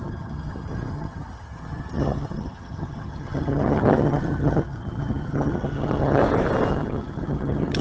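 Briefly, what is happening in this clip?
Distant electric RC model plane, an E-flite P-51 Mustang, flying: its motor and propeller give a thin whine that wavers a little in pitch, over wind rumble on the microphone.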